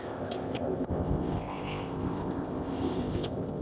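Steady low rumble of wind buffeting the microphone in an open boat, cut off for an instant about half a second in and a little stronger after it, with a couple of faint ticks.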